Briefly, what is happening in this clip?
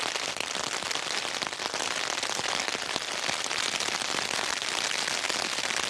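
Heavy rain falling steadily as a dense hiss.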